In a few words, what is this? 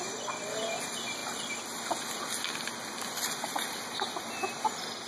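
chicken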